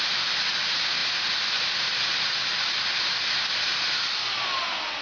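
Automatic business card cutting machine running with a steady rushing hiss from its motor and air blower. Near the end it begins to wind down with a falling whine.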